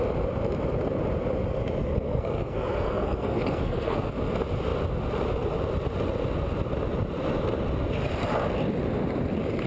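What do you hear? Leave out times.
Longboard's urethane wheels (Plasma B+ 78a) rolling fast downhill on rough asphalt: a loud, steady rumble with no letup.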